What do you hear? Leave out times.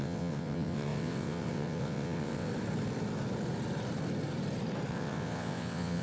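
Several kid karts' small engines running together on the grid, a steady, unbroken engine din.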